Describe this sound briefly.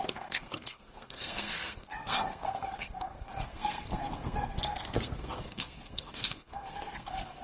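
Close-miked wet chewing, lip smacking and sucking as spiced roast chicken is torn apart and the meat pulled off the bone, in a dense run of irregular clicks and squelches.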